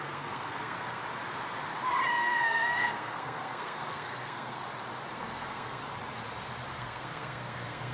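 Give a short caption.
Street traffic around a car stopped in traffic, with a car engine running low and steady.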